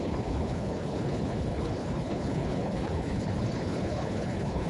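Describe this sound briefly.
Ocean surf breaking on a sandy beach: a steady rush of water.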